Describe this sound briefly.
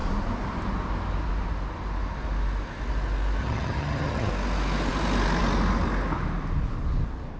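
City street traffic: motor vehicles passing, the noise swelling and fading several times over a steady low rumble.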